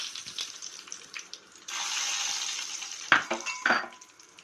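Peanuts frying in hot oil with mustard seeds in a steel kadai: a steady sizzle that fades, then starts up again loudly about two seconds in. Near the end come two sharp, ringing metal clinks about half a second apart.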